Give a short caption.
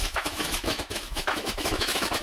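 Irregular hand-sanding strokes scraping and rubbing over a wooden floor.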